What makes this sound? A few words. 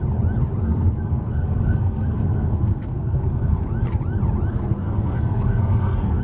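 siren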